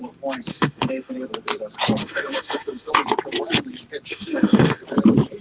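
Cardboard box and metal tin being handled: a run of short clicks, taps and scrapes, under a quiet murmuring voice.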